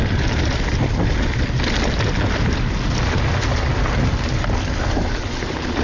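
Wind buffeting the microphone of an action camera on a mountain bike riding a dirt forest trail, over the low rumble of the tyres and the bike's rattles and clicks as it runs over bumps.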